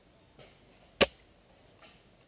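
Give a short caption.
Airsoft guns firing single shots.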